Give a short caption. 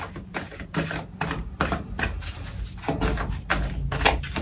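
A deck of tarot cards being shuffled by hand.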